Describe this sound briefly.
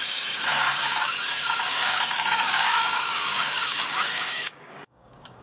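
A Bosch cordless driver running in several short bursts, tightening a bolt at the bike's rear dropout.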